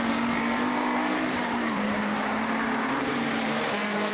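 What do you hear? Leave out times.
Racing touring car engines running hard as the cars lap past. The sound is continuous, with several engine notes overlapping and rising and falling in pitch.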